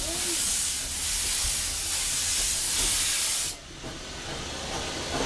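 Steady, loud hiss of steam from a narrow-gauge steam locomotive, cutting off suddenly a little before four seconds in. A quieter background follows, with a short knock near the end.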